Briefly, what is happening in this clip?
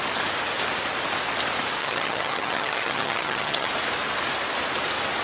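Heavy rain falling steadily, an even dense hiss with a few sharper drop ticks here and there.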